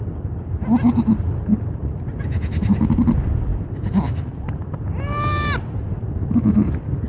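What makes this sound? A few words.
goat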